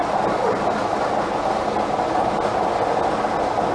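Bingo balls tumbling in a clear plastic draw globe: a steady rattling rumble with no separate strikes standing out.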